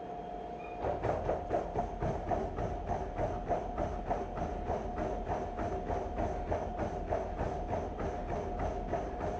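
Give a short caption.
Treadmill running with a steady motor whine.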